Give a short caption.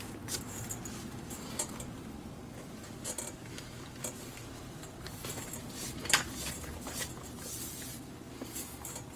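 Red leather glove lace being pulled through the lacing holes of a Mizuno baseball glove's trap-eze web with a lacing needle: scattered short rasps and scrapes of lace sliding on leather.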